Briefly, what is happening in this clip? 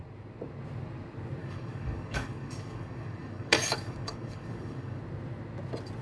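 Chef's knife cutting beetroot stems on a plastic cutting board: irregular sharp knocks of the blade on the board.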